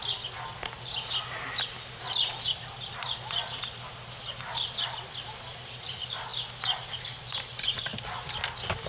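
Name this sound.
puppy paws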